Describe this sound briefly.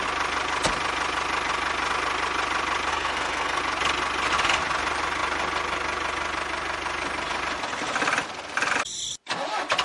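Tractor engine running steadily with a low hum.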